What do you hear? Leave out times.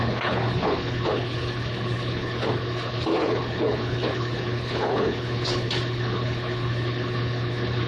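Heidelberg single-colour offset press humming steadily while its cylinders and rollers are handled, with irregular knocks and clatters.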